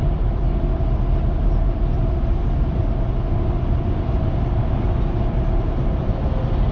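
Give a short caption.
Car driving at steady speed on a paved road, heard from inside the cabin: a steady low rumble of tyres and engine, with a faint steady hum over it.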